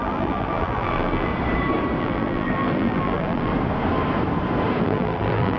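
Jet airliner's engines passing close by: a loud, steady rumble with a thin whine that slowly falls in pitch.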